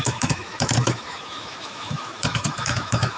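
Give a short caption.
Computer keyboard being typed on, keystrokes clicking in three quick runs with short pauses between them.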